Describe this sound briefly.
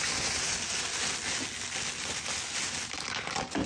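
Plastic wrap and packaging crinkling as wrapped food containers are handled and lifted out of an insulated bag.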